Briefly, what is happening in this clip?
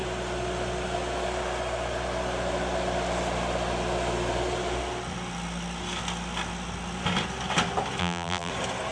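Bobcat skid-steer loader's diesel engine running steadily as it digs out the old driveway, its note changing a few times as it works.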